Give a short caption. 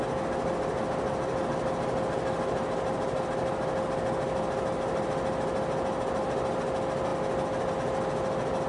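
MLW-built CP 1550-class diesel-electric locomotive, an Alco 251 diesel engine, idling steadily while standing at the platform. A constant tone runs through the engine sound with no change in speed.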